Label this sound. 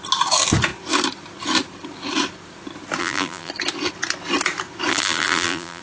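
chewing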